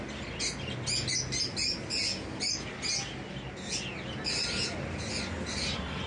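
Caged budgerigars chirping and squawking: a rapid run of short, high, sharp calls that thins out in the second half.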